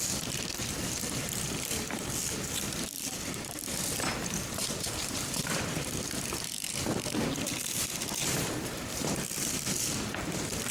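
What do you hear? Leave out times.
Many small abacuses being worked at once: a dense, irregular clatter of beads clicking as a room of children calculate.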